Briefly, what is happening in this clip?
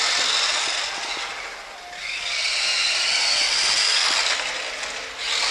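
Electric motor of a Tamiya M-03 Mini radio-controlled car whining at high pitch as it drives fast.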